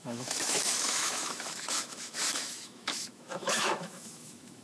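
Stiff white sheets rustling and scraping as they are handled and slid across a wooden jig, with a sharp click about two seconds in and a few shorter scrapes after it.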